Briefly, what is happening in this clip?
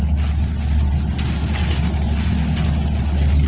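A steady low rumble with a light rustle of rice leaves brushing against the phone.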